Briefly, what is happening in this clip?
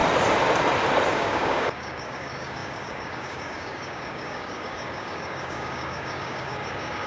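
A train passing on the rails.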